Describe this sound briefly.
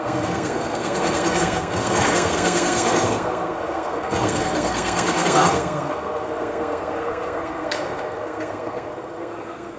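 Pillar drill running, with a countersink bit cutting into a drilled hole in a steel workpiece in two louder, rasping spells.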